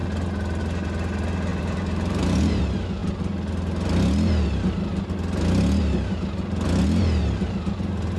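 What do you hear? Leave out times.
A 2008 Polaris RZR 800 engine idles steadily, with about nine short throttle blips.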